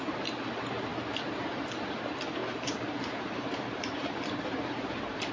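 A hand mixing rice with chicken curry on a metal plate: soft squelching with scattered small, sharp clicks, over a steady background hiss.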